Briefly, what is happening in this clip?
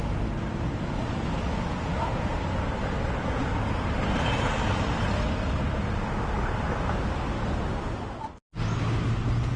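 A motor vehicle running with steady low engine rumble and road noise.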